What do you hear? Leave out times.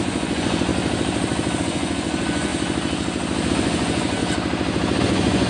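Sawmill band saw running steadily, its blade cutting through mahogany logs as they are fed along the table, with a constant machine hum underneath.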